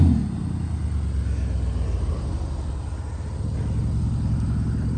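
Dodge Ram 1500 pickup's engine running at low speed as the truck rolls along a dirt track. The note is louder for the first moment, then settles to a steady low rumble that grows slightly as the truck comes close.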